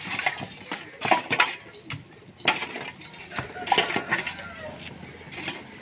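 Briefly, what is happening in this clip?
Metal shovel scraping over packed dirt and chinking against broken-brick rubble in irregular strokes, with several sharper scrapes and knocks.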